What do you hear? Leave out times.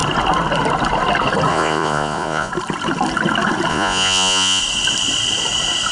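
Scuba diver breathing through a regulator underwater.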